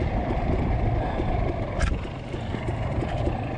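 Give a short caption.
Off-road dirt bike engine running hard on a trail, the pitch rising and falling with the throttle.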